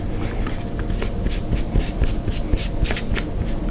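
Metal clip-on phone lens being screwed by hand onto its clip: a string of faint, irregular clicks and light rubbing, about three or four a second.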